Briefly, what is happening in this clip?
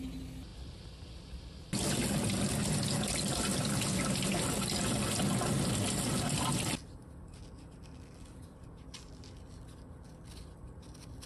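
Kitchen sounds.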